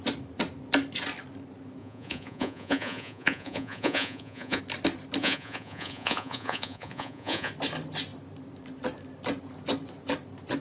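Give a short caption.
Hands squeezing, kneading and pressing slime close to the microphone: a dense run of crackling, sticky clicks and small pops.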